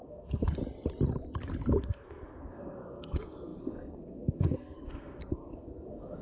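Sea water sloshing and gurgling over a camera held at the surface, with irregular splashes and bubbling as small waves wash over it and it dips briefly under.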